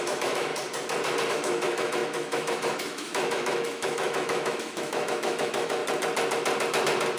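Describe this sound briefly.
Baileigh power hammer running at about 400 rpm, its ram striking in a fast, unbroken rattle of blows as an aluminium body panel is worked between the dies to stretch it, with a couple of brief lulls.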